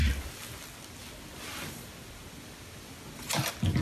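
A dull knock just at the start, then a quiet room, then two or three light knocks near the end, as things are handled on a work table.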